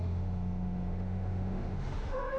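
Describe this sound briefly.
Volkswagen Constellation truck's diesel engine, heard from inside the cab, running hard at a steady speed.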